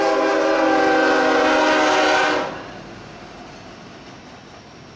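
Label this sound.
train horn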